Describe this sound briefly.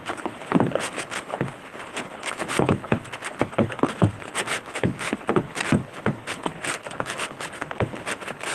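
Raindrops striking a surface.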